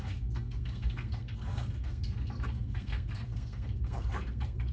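Hot frying grease sizzling and crackling steadily, a dense run of small pops over a low steady hum.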